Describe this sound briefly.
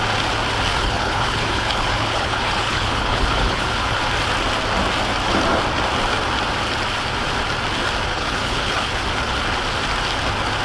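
Rain pattering on a moving car, mixed with the hiss of tyres on a wet road and a steady low hum, heard from inside the car. A few faint knocks sound now and then.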